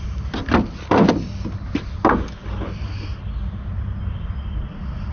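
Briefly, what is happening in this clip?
Cordless drill running in several bursts, each spinning up and winding down.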